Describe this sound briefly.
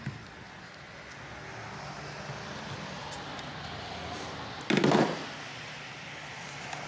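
Handling noise from tools and parts on a laptop display assembly.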